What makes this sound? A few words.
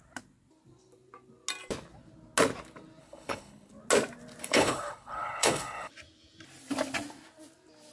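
bamboo chopping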